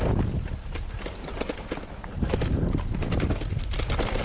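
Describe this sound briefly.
Mountain bike clattering down a rough dirt trail: tyres rolling over dirt and roots, with many quick knocks and rattles from the frame and chain over bumps, over a steady low rumble.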